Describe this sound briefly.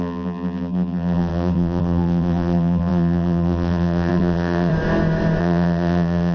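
Toyota Corolla AE92 race car's engine, from its sub-1600 cc class, running hard at high revs on a hillclimb run, heard from inside the stripped, roll-caged cabin. Its pitch holds or climbs under load and drops sharply at gear changes, several times.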